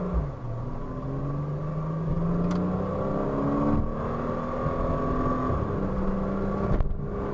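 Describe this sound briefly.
Porsche Cayman 987.2's 2.9-litre flat-six heard from inside the cabin, pulling hard up a winding road: the revs climb in several long rises and drop back between them as the driver lifts or shifts, over steady road noise.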